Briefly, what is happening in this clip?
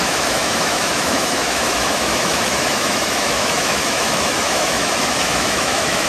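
Steady rushing of a mountain stream, an even unbroken flow of water.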